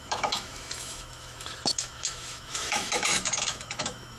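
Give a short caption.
Ratchet wrench clicking on the brake bracket bolts.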